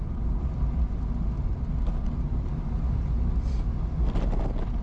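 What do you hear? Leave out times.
Riding noise of an early-1970s Peugeot UJ-10 ten-speed bicycle in motion: a steady low wind-and-road rumble on the camera's microphone, with a few brief clicks scattered through it.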